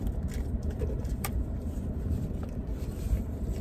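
Steady low rumble inside a car, with scattered light clicks of a plastic fork in a plastic takeout tray and eating sounds. One sharp click about one and a half seconds in.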